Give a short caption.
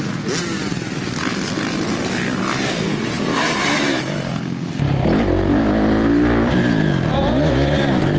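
Dirt bike engines revving up and down as the bikes are ridden around a motocross track, the pitch rising and falling with the throttle.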